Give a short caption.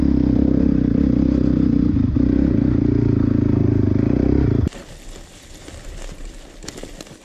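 Dirt bike engine revving up and down, its pitch rising and falling as the bike rides over rough ground.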